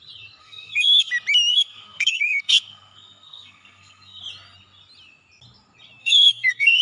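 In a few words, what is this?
magpie-robin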